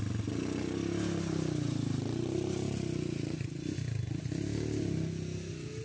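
Motorcycle engine revving unevenly, its pitch rising and falling, as the bike is ridden slowly over rocks, with a few knocks and scrapes from the rough ground.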